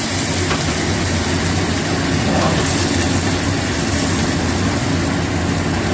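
Sauce simmering and bubbling in a small saucepan over a gas burner, under a steady low hum, with a single light knock about two and a half seconds in.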